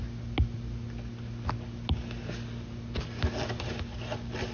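Stylus tapping on a tablet's glass screen: a few sharp taps, the loudest about two seconds in, then a run of softer ticks and light scratches near the end, over a faint steady hum.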